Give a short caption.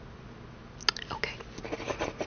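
Soft close-microphone whispering.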